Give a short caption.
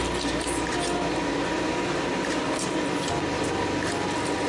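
Sauced wheat noodles being slurped and chewed close to a clip-on microphone: wet, squishy mouth noises with many short clicks and smacks.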